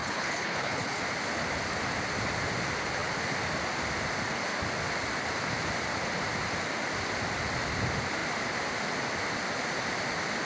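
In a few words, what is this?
stream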